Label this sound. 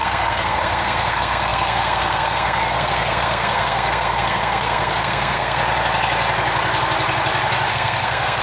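motorcycle engine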